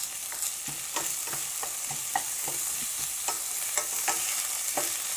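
Food sizzling in oil in a stainless steel sauté pan while a wooden spatula stirs it, with irregular light knocks and scrapes of the spatula against the pan.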